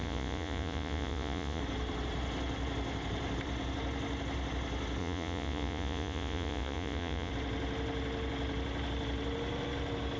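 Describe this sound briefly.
Engine of a small seine boat running steadily.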